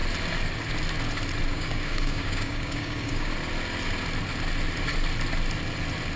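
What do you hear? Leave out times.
Suzuki DR-Z dirt bike's single-cylinder four-stroke engine running as the bike rides along a rough dirt track, the engine note steady with small surges and a constant rushing noise over it.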